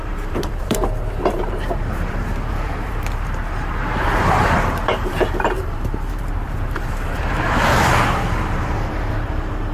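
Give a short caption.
Highway traffic passing on the interstate: vehicles sweep by one after another, each swelling and fading over a steady low rumble.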